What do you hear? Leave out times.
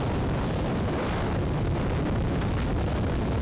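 Motorboat running at speed over open water: a loud, steady rush of engine, hull and water noise, overlaid with heavy wind buffeting on the microphone.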